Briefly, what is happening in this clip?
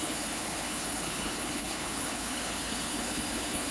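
Wood-Mizer LT35 portable band sawmill running steadily on its engine.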